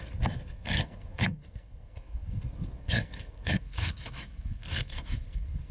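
Knife cutting food on a wooden cutting board: a string of short, sharp strokes at uneven intervals.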